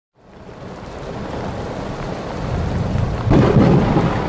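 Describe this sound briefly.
Steady rain fading in.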